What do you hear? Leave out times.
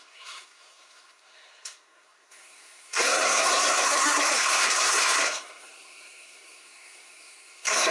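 Nissan RB25DET turbocharged straight-six being started.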